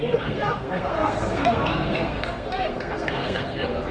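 Indistinct chatter of several voices at a football match, with no words that can be made out.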